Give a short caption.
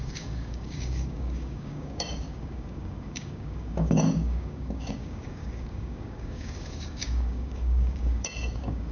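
Knife clicking and scraping against a plate while an apple is cut into slices by hand.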